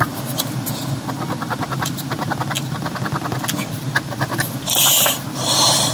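Ballpoint pen scratching on paper in quick, even back-and-forth hatching strokes, with short pauses between runs. About four and a half seconds in come two louder brushing swishes, one after the other.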